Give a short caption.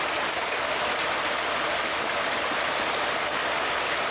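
Water rushing steadily over a small rocky waterfall close by, with a lifted pickup truck's engine running low underneath and a few short knocks.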